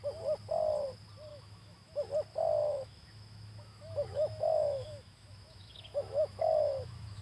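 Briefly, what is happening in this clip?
Spotted dove cooing.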